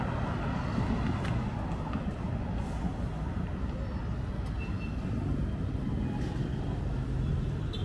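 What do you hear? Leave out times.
City street ambience: a steady rumble of vehicle traffic, with a few faint clicks and short tones over it.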